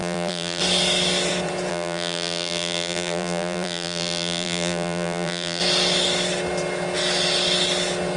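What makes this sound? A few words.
pencil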